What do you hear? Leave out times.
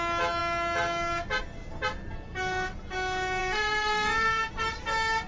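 A continuous tune of held, stepped notes with a horn-like tone, over a low rumble.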